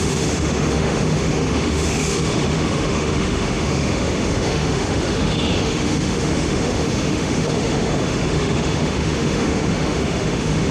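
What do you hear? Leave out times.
Airport rail link electric train pulling out and running along the tracks: a steady rumble of wheels on rail.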